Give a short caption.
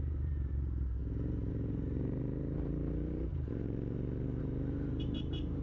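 Royal Enfield Interceptor 650's parallel-twin engine, breathing through an aftermarket exhaust, accelerating hard through the gears. The note climbs in pitch in each gear and drops sharply at each shift, several times over.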